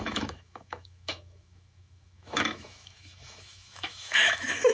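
A young woman's stifled, breathy laughter in a few short bursts, breaking into a louder voiced laugh near the end.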